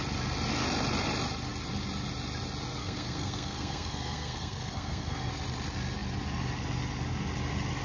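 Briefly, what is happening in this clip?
A pressure washer's engine running steadily while a rotary surface cleaner sprays and spins over wet concrete, the water jets hissing under the deck.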